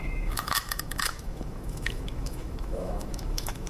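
Close-miked eating sounds: biting and chewing cooked sea snail meat, with wet clicks and smacks. A cluster of sharp clicks comes about half a second to one and a half seconds in, then fainter scattered clicks.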